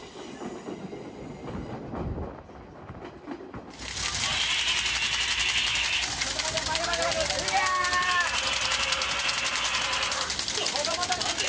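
Loud, rapid rattling noise inside a moving railcar. It starts suddenly about three and a half seconds in, with a shrill hiss in two stretches and voices crying out over it. Before it there is quieter, low rumbling.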